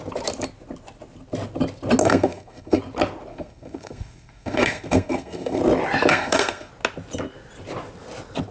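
Finned cylinder of a two-stroke leaf blower engine being worked up off its piston by hand, tight on there. Scraping and clinking of the cylinder against a plastic piece rubbing on it, in a few short bursts with clicks.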